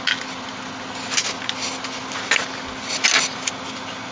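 The moulded plastic case of an Aim-TTI I-Prober 520 current probe head being pulled apart by hand. Scattered small plastic clicks and taps, the sharpest about halfway through, with a short scraping rattle soon after.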